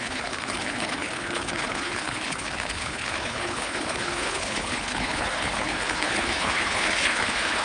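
Steady outdoor hiss of a wet, rainy day, swelling a little about five and a half seconds in, with a faint simple tune playing underneath.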